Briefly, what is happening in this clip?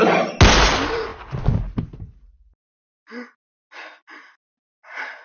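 A man's voice briefly.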